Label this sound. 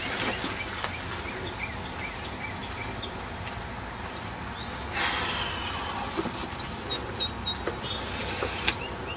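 outdoor ambience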